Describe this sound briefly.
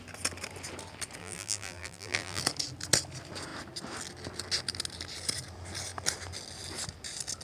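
Paper being handled and folded by hand: scattered rustles, crinkles and small clicks.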